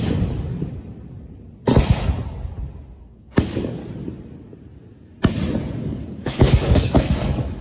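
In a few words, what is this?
fireworks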